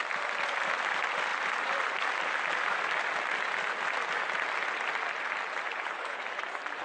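Audience applauding at the end of a speech: dense clapping that starts at once and slowly eases off toward the end.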